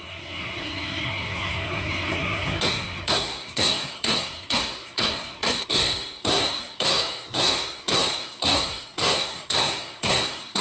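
Hammer blows on the steel front suspension of a BMW E46, about two a second, each a sharp metallic clang. They are striking to drive out a stuck suspension part. The blows start about two and a half seconds in, after low steady noise.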